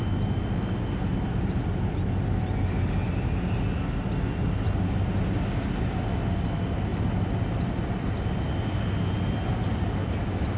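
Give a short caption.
Steady low drone of a passing container ship's diesel engine, with a faint high whine held above it.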